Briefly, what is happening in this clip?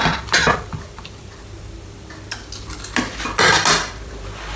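Fork and knife clinking and scraping against a plate and a skillet while food is cut and eaten, in irregular short clicks that come in clusters.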